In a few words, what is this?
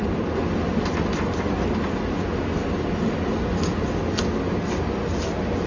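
eraser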